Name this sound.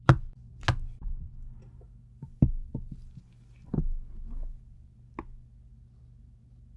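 spatula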